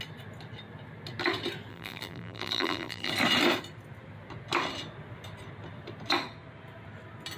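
Sharp metallic clinks and taps from steel motorcycle spokes being worked by hand, about five or six strikes at irregular spacing with a short ring after each and a cluster in the middle.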